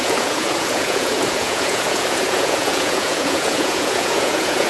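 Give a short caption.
Shallow rocky creek flowing steadily, a constant water sound.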